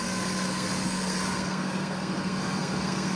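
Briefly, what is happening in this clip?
A circular sawmill running: the power unit and big circular head saw turn over with a steady, constant hum.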